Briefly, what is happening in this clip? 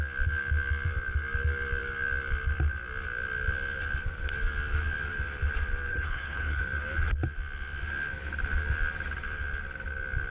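A 65cc two-stroke motocross bike engine running hard over an onboard microphone, its pitch rising and falling as the throttle is worked through the corners, with a steady high whine underneath. Frequent low thumps come from wind and the bumps of the track.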